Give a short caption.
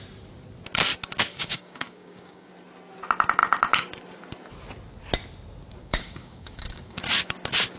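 Tools and metal parts working on a bare engine block: short bursts of rapid, ratchet-like clicking.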